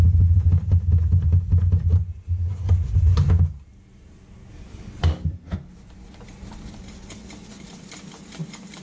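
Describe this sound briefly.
A microfiber cloth rubbing and scrubbing over a small plastic solar panel, with light handling clicks and knocks.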